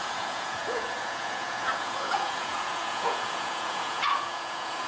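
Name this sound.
hair dryer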